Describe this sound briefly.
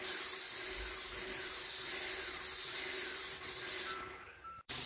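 Airless paint spray gun hissing steadily as it atomises paint onto a plywood ceiling. The hiss stops briefly a few times.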